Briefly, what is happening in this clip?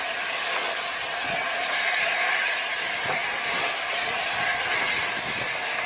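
Steam locomotive Union of South Africa, an LNER A4 Pacific, hissing steam steadily.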